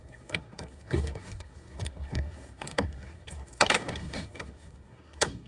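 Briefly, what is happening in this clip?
Upper strut-mount nuts being run down onto the studs by hand through the cargo-area access opening, making a string of small metallic clicks and rattles.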